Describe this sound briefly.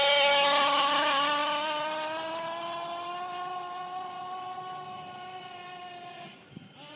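Nitro RC car's small glow engine revving up and down in repeated bursts as it is driven, the pitch climbing and falling with the throttle.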